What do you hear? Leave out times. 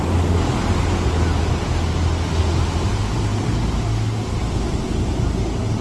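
Ocean surf breaking and washing up the sand at the shoreline: a loud, steady rushing.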